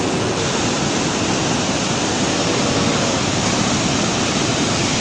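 River rapids: fast, muddy water rushing over rocks in a loud, steady rush.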